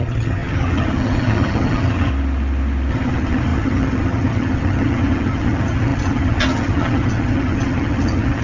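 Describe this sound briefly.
Compact excavator's diesel engine running steadily at working speed.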